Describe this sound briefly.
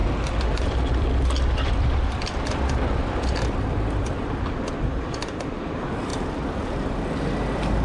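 City road traffic.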